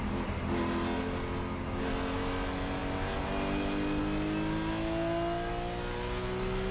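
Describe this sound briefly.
Porsche 996 GT3 Cup race car's flat-six engine at full throttle, heard from inside the cockpit, its pitch climbing steadily through the gears.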